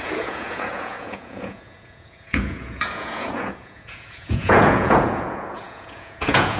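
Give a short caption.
Body-shop tool work on a truck roof in a string of short pieces.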